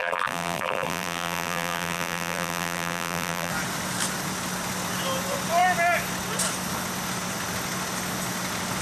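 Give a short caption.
Fire engine's engine running steadily at the pump with a low, even drone, feeding water to the charged hose lines.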